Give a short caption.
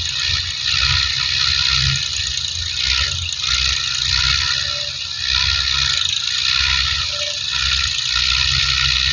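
Massey Ferguson 185 tractor's four-cylinder diesel running under load as it pulls a rotary tiller through the field, with a steady mechanical clatter. Wind buffets the microphone in uneven gusts.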